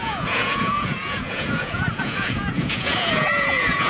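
Scattered shouts and calls from rugby league players and spectators over a steady background hiss, getting louder about three seconds in.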